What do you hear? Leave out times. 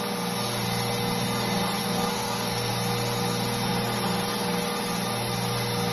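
Steady electric hum of a running belt grinder's motor, wavering slowly, with no grinding against the belt.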